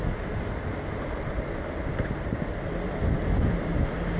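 Low, steady rumble of a hybrid bike riding over wet city pavement, heard from a camera on the bike, with a single sharp knock near the end.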